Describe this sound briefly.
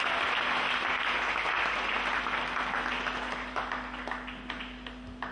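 Congregation applauding.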